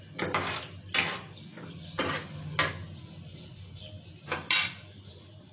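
A spoon stirring chickpea curry in a frying pan, knocking and scraping against the pan several times. The last knock, about four and a half seconds in, is the loudest.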